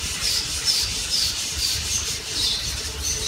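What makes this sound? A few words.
chalkboard eraser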